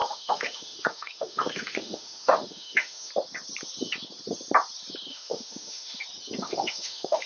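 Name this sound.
fishing gear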